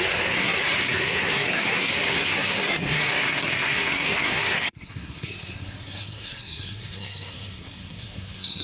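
A motor running steadily at a constant pitch, cut off abruptly about four and a half seconds in, leaving a quieter low hum.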